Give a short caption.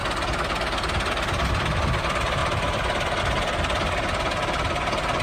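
Small motor of a miniature DIY farm machine running steadily, with a fast, even rattle.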